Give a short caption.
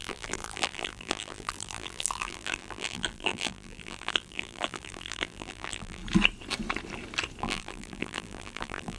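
Close-miked chewing and biting of grilled meat and rice, full of short wet mouth clicks and smacks throughout.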